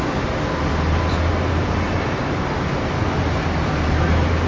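Steady low rumble of outdoor city background noise, with a deep hum coming up about a second in.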